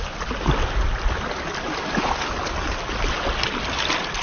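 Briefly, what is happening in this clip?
Small sea waves lapping and sloshing against a rocky shoreline, a steady wash of water with a few faint splashes.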